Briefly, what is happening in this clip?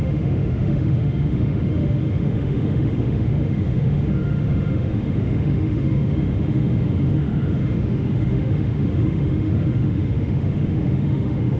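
Steady cabin noise of a Boeing 777 airliner in flight on its approach: an even low rumble from the GE90 engines and the airflow, heard inside the cabin by the window, with a faint steady high whine.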